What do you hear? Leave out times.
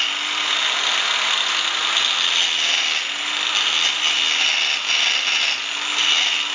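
Angle grinder with a sanding disc on a backing pad, grinding the steel of a multitool hatchet and throwing sparks. The motor runs steadily, its pitch dipping and rising as the disc is pressed on and eased off, under a continuous harsh scratch of abrasive on metal.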